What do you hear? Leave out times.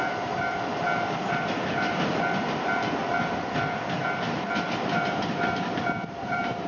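JR Kyushu 817 series electric train running over a level crossing.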